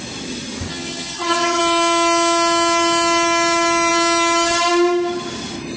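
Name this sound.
train horn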